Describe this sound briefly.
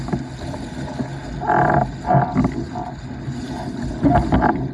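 Starboard S-Type windsurf board sailing over chop: a steady rush of water and wind, broken by irregular thuds as the hull slaps the waves.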